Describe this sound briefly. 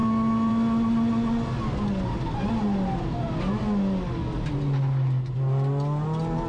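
Ford Fiesta ST rally car's four-cylinder engine, heard from inside the cabin, pulling hard under full throttle.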